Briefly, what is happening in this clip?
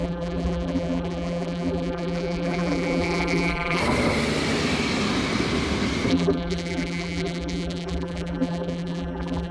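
Passenger coaches rolling along the station tracks: a steady rumble of wheels on rails.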